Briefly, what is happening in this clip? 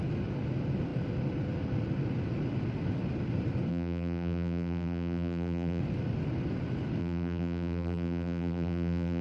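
Steady cabin drone of a jet airliner in flight on descent, engine and airflow noise heard from a window seat, with a faint steady hum running through it.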